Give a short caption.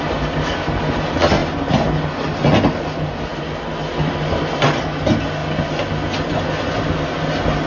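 Steady drone of a septic vacuum truck's pump running while the suction hose draws out the septic tank, with a few sharp knocks.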